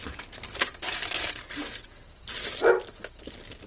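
Paper rustling and crinkling as a paint-stained paper mask is lifted and a paper sheet is handled and pressed flat, with a few light clicks; busiest in the first second or two.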